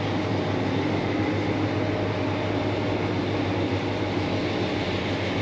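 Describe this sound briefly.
Steady drone of a working river dredge's diesel machinery and pumps, mixed with the boat's own motors running.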